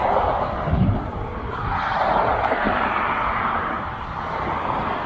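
Road traffic passing: a rushing of tyres and engines that swells near the start and again about one and a half seconds in, with a couple of low thumps.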